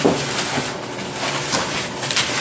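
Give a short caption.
White plastic packing wrap rustling and crinkling in uneven crackles as it is handled and pulled about inside a cardboard box.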